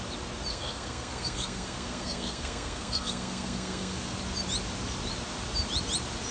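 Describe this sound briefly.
Small songbirds chirping.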